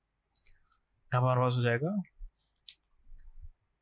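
A man's voice for about a second in the middle, with a few faint, sharp clicks around it.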